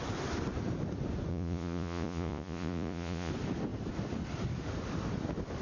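Fast-flowing floodwater of a swollen creek rushing steadily, mixed with wind buffeting the microphone in an uneven low rumble.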